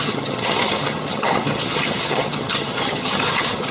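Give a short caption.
Plastic-wrapped parts crinkling and rustling as they are handled, lifted out of a cardboard box and set down on a workbench, with scattered light clicks and knocks.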